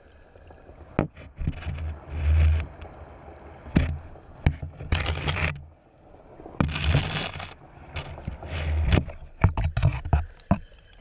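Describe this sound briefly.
Water sloshing and splashing against an underwater camera housing at the surface of a fish tank, with irregular knocks and thuds.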